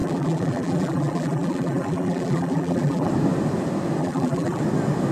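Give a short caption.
Steady road noise heard inside a moving car: an even, low rumble of tyres and engine.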